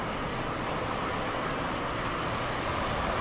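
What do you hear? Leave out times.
City street ambience: steady traffic noise mixed with indistinct voices.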